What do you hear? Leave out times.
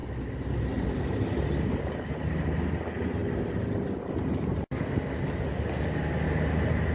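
Engine and road noise of a moving ambulance, heard from inside the cab.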